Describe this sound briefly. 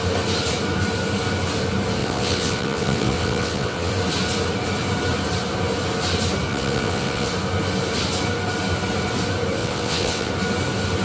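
Factory machinery running steadily.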